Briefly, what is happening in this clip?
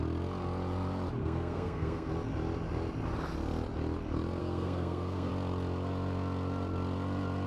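ATV engine running under throttle.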